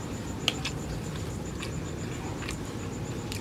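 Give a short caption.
Close-miked chewing of a mouthful of rice and sweet bell peppers: soft wet mouth clicks and small crunches scattered through.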